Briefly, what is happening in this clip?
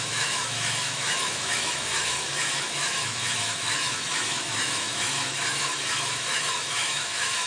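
Small coffee drum roaster running mid-roast, its rotating drum tumbling coffee beans with a steady, even rattle over a constant hiss.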